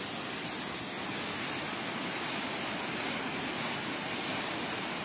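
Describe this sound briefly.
Steady rushing of a river swollen by heavy rain, flowing fast past a bridge pier, with rain starting to fall again.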